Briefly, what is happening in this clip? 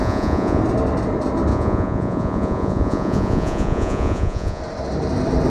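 Freight train rolling, heard from aboard a car carrying an intermodal container: a loud, steady rumble and rattle of wheels and car.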